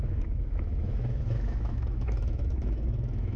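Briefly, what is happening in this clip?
Steady low rumble of wind buffeting the camera microphone during a bicycle ride, with a few light clicks and rattles.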